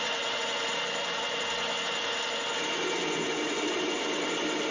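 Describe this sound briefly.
Metal lathe running under power, its tool taking a copy-turning cut along a metal bar: a steady machine whine with a strong high tone.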